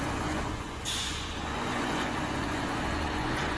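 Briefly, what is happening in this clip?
A truck engine runs steadily, driving the hydraulics of an HMF Z 1643 loading crane as its boom is worked by remote control.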